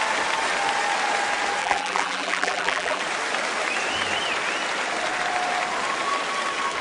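Studio audience applauding, slowly dying down.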